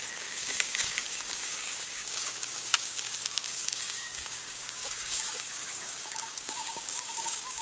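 Footsteps swishing and crunching through dry grass, with birds calling; a wavering, repeated bird call starts about six and a half seconds in.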